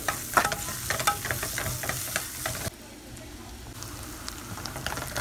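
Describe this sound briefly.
Sliced onions sizzling in hot oil with garlic, with a spatula scraping and clinking against the pan.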